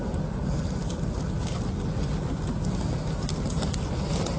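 Dry esparto grass strands rustling and crackling faintly as they are plaited by hand into a braid, with scattered small crackles over a steady low rumble.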